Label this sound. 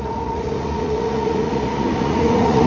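freight train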